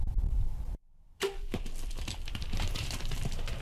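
A bow shot at a deer: a sharp crack of the bowstring release and arrow strike about one and a half seconds in, with a second crack just after. This is followed by a run of crackling and rustling as the deer crashes off through dry brush. Before it, a loud low rumble cuts off abruptly about a second in.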